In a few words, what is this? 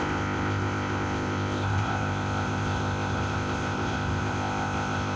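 air compressor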